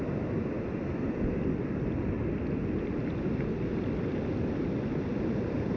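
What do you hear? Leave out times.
Shallow surf washing over the sand, mixed with wind rumbling on the microphone: a steady dense noise with no distinct events.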